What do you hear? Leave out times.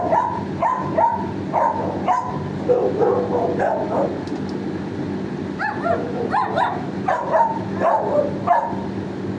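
Dogs in shelter kennels barking and yipping in repeated clusters of short barks, over a steady low hum.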